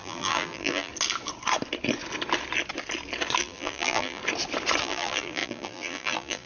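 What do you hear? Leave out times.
Close-miked chewing and crunching of a fried chicken and fries meal.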